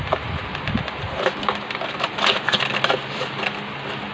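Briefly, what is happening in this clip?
A cardboard box being handled and its top flap opened: scattered small clicks and scrapes of card.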